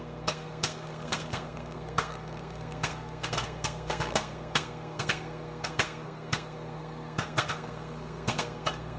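Popcorn kernels popping in a paper lunch bag inside a running microwave oven: sharp, irregular pops, two or three a second, over the oven's steady hum. The popping has slowed near the end of the batch, a sign that it is nearly time to stop.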